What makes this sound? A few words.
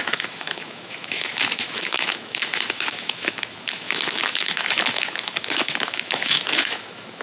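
candy bag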